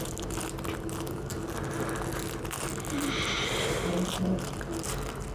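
Thin plastic wrapper around a lump of clay crinkling and rustling as it is pulled open by hand, with scattered sharp crackles.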